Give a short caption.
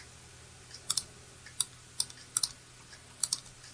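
Computer mouse buttons clicking: irregular, sharp clicks, some in quick pairs, over a faint steady low hum.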